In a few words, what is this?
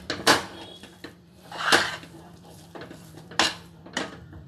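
spoon and pan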